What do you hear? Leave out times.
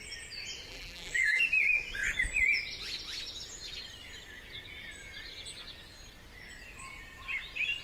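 Woodland birdsong: several small birds chirping and trilling.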